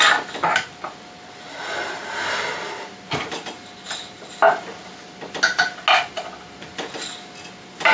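A metal wrench clinking against the bolt and washers of a wooden spinning wheel's drive wheel as it is loosened, in a series of sharp clinks and knocks, with a longer scraping sound about two seconds in.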